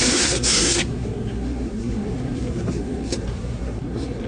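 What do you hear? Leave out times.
Sandblasting cabinet's blast gun hissing as abrasive strips old rust and paint off steel reel-mower parts, stopping and starting in short bursts as the trigger is released.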